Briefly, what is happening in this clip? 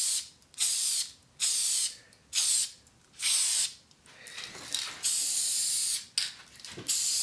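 Aerosol can of walnut medium-brown tint spray hissing in about a dozen short spurts with brief pauses between them: light passes of toner over a stained wooden radio cabinet.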